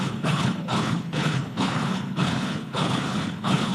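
PA sound system glitching: loud static hiss through the speakers, pulsing about twice a second, which cuts off suddenly near the end. It comes from the microphone having been switched off, which the crew blames for the trouble.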